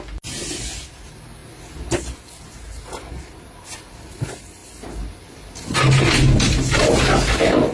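A wooden tailor's square and a sheet of pattern paper handled on a table, with faint taps and rustles. About five and a half seconds in comes a louder rough scraping and rustling that lasts about two seconds.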